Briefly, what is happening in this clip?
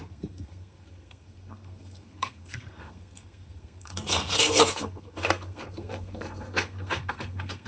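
Close-miked eating sounds: chewing and crunching mouthfuls of jjajang rice and tangsuyuk (sweet-and-sour fried pork), with many small clicks of spoon and chopsticks on the bowls.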